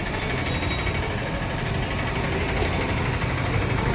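Steady running of motor-vehicle engines: a continuous low rumble with no distinct knocks or changes.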